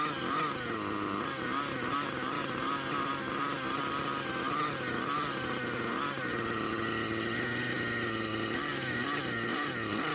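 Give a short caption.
Nitro glow engine of a T-Rex 700N RC helicopter running on the ground, a high buzzing engine note.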